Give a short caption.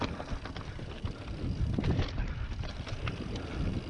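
Mountain bike riding fast over a loose, rocky trail: tyres rolling over stones and the bike rattling, under heavy wind rumble on the action camera's microphone.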